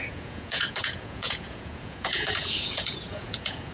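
Keys of a computer keyboard being typed: a dozen or so separate, irregular keystrokes, with a quicker run a little after two seconds in.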